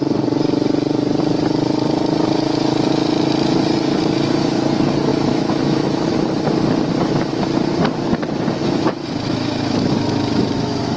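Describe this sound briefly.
Engine of a moving vehicle running steadily, mixed with wind and road noise as it rides along.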